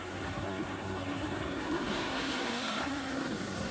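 Off-road vehicle engine revving, its pitch rising and falling unevenly and shifting a couple of times.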